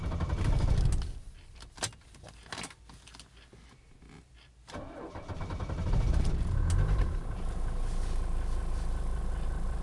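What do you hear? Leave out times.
Mercedes-Benz 300D's OM617 five-cylinder diesel being cold-started at −8°F without its block heater.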